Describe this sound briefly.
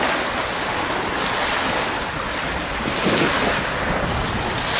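Ocean surf breaking and washing up a sandy beach, with wind buffeting the microphone.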